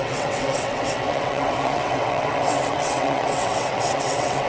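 Felt-tip Sharpie marker rubbing along the edge of a wooden pattern piece in a run of short strokes, busiest in the second half, colouring the edge as a layout mark. A steady hum runs underneath.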